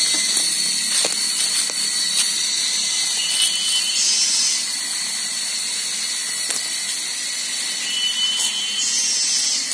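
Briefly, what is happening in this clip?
A steady, high-pitched drone of forest insects, with scattered crackles of footsteps on dry leaf litter.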